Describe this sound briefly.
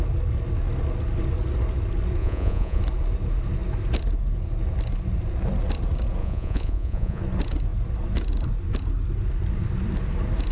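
Steady loud rumble of road vibration and wind on a bicycle-mounted camera, with frequent small clicks and rattles.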